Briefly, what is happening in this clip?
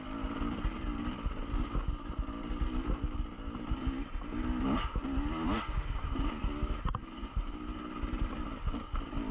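Dirt bike engine running at low trail speed, revs rising and falling as the rider picks through rocks. Scattered knocks and clatter from the bike jolting over the rough ground.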